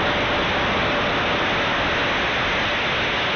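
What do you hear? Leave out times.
HSD Viper 75mm electric ducted fan running in flight, heard from a camera on the airframe.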